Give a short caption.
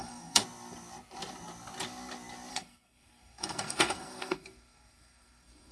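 Admiral VHS VCR's tape mechanism running.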